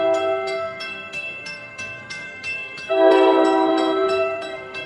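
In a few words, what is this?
train horn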